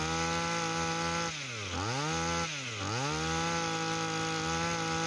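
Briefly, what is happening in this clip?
Tanaka TBC-247D 24cc two-stroke brush-cutter engine running, revved up and down by hand at the carburettor's throttle lever.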